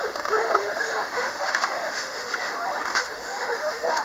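Indistinct background voices, with paper rustling and crinkling as the pages of a colouring book are flipped.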